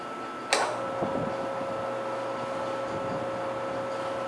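Sharp LMV-50 turret milling machine running with its spindle drilling 6061 aluminium, a steady whine over machine noise. About three-quarters of a second in there is one sharp click, and the whine then settles to a lower steady pitch.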